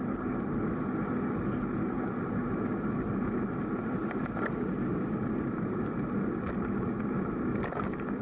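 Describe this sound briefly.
Steady wind and rolling noise of a bicycle ride, a constant low hum with a few faint clicks.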